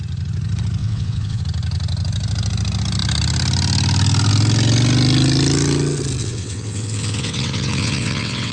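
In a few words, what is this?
engine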